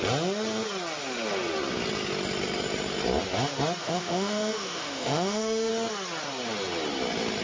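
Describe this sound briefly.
Stihl MS 361 two-stroke chainsaw engine idling on a test run after a carburetor rebuild, blipped up to high revs and back down several times.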